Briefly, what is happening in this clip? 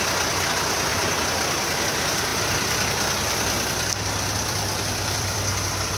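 A 2007 Sterling dump truck's diesel engine running with a steady, even hum.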